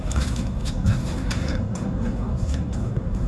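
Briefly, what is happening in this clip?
Small plastic zip bags of diamond-painting drills being handled and set down, with light crinkling and scattered small clicks.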